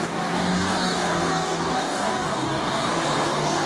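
A motor vehicle engine running steadily, a low even drone that shifts slightly in pitch a little past halfway.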